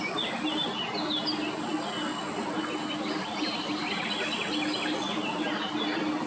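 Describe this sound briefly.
Outdoor ambience of steady hiss with small birds chirping and singing in the background throughout, over a low steady hum and a faint high tone that comes and goes.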